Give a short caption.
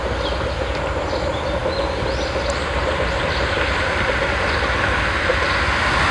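Diesel railcar approaching.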